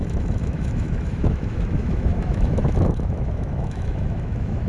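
Wind buffeting the microphone with a steady low rumble from riding a rough dirt trail.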